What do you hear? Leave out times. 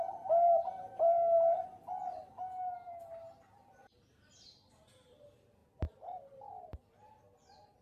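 Bangkok-strain zebra dove (perkutut) cooing.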